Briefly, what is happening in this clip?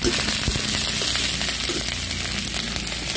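Sliced onion and green chilli frying in oil in a metal kadai, a steady sizzle with the clicks and scrapes of a steel spatula stirring them.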